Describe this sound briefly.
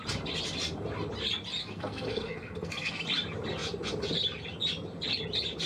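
A flock of budgerigars chattering and squawking continuously in dense, overlapping high chirps.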